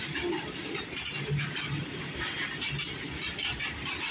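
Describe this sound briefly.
Covered freight wagons of an Indian Railways goods train rolling past close by: a steady rumble of steel wheels on rail, with a rapid, irregular clatter of wheels over rail joints.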